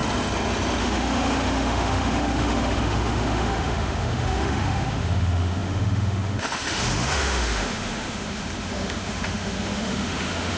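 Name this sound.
car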